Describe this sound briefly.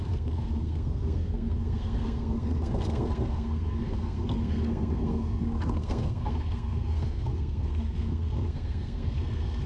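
Bicycle rolling along a dirt trail: a steady low rumble of tyres and wind buffeting a bike-mounted camera's microphone, with a steady hum underneath.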